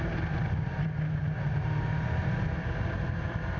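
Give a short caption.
Onboard sound of a motorcycle at racing speed on a track: the engine note climbs and falls several times as the rider accelerates, shifts and slows for corners, under heavy wind rush on the microphone.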